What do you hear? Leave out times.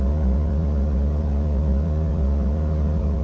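Steady electrical mains hum with its overtones, unchanging throughout.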